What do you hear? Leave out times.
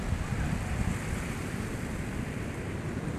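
Ocean surf washing steadily on the shore, with wind rumbling on the microphone.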